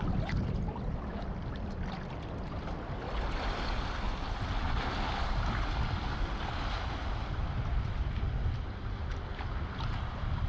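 Wind buffeting a microphone at water level over sloshing sea water. A brighter rush of splashing spray about 3 to 7 seconds in, as a kiteboard skims past.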